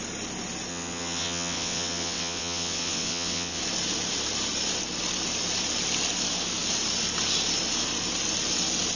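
Tractor engine running steadily while it drives a mounted rotary orchard weeder through the tree row, with a steady high hiss over the engine note.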